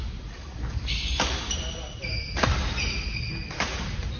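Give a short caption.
Badminton doubles rally on a wooden court.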